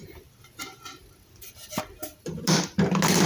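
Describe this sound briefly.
Wooden boards being handled on a metal cart top.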